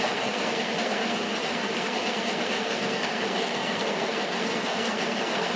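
LEGO Technic drivetrain running under power, the plastic gears, disk clutch, cardan shaft and differential whirring steadily as they drive the wheels round with the clutch engaged.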